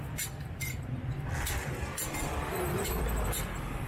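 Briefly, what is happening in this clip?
Street-market sound.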